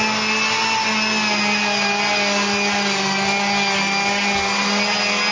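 Handheld electric power tool running steadily against the steel frame of a weight bench, its motor holding one steady pitch.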